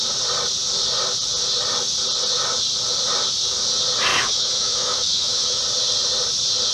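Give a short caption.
Steady high-pitched chirping of insects.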